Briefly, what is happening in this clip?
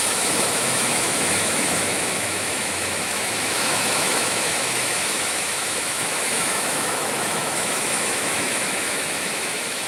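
Small waves breaking and washing up a sandy beach.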